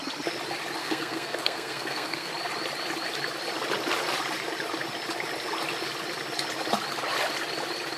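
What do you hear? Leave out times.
Feet and legs splashing into a shallow stream.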